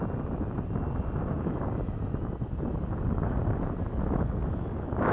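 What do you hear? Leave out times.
Wind buffeting the microphone in gusts.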